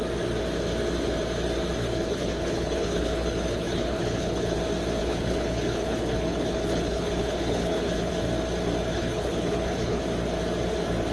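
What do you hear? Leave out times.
Steady hum of a rolled-ice-cream machine's refrigerated cold plate running, with its compressor and fan.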